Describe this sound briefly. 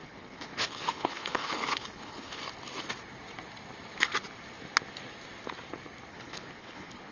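Small wood fire crackling and popping as it burns.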